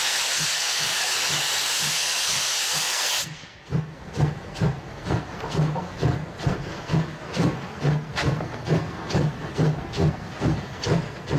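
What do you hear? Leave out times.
Steam locomotive 35 1097, a two-cylinder DR class 35, pulling away with a train.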